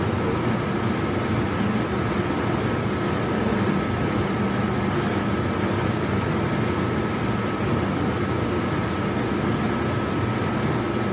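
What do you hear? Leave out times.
Large commercial dishwashing machine running: a steady, even rush of noise with a constant high whine over it.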